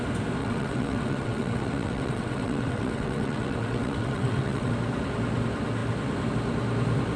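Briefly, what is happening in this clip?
Crawler crane's diesel engine running with a steady drone.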